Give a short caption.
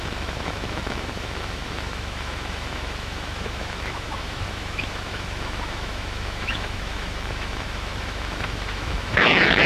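Steady hiss of an old optical film soundtrack.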